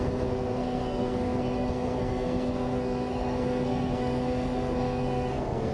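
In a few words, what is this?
snowmobile engine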